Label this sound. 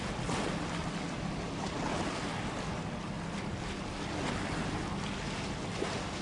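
wind and water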